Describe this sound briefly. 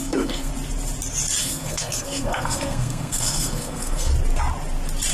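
Small paring knife cutting into a whole lemon, faint scrapes and cuts through the peel with a few light clicks.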